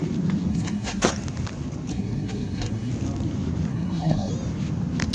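Low rumbling handling and wind noise on a handheld phone's microphone while someone walks, with a few sharp clicks.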